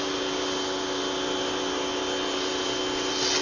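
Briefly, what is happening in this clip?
Rock & Rocker 3000 PSI electric pressure washer running with the trigger held and water spraying from a 40-degree tip. A steady motor-and-pump hum carries a thin high-pitched scream above it.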